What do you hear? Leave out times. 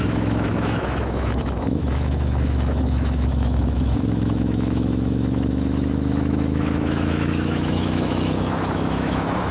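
Ducati Monster 796's air-cooled L-twin engine running under way, with wind rushing over the microphone.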